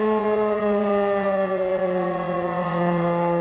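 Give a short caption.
E57 electric rotor siren sounding the wailing public-warning signal.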